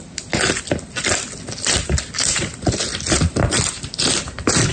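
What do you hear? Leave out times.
Slime being peeled from a plastic mould and squeezed and kneaded by hand, making irregular sticky pops and crackles.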